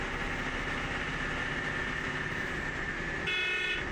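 Steady engine and road noise heard from the cab of a large vehicle driving along, with one short horn blast about half a second long near the end.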